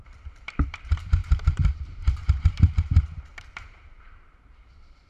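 Quick, irregular footsteps and gear knocks on a concrete floor: a run of low thumps with sharp clicks for about three seconds, then easing off to faint background noise.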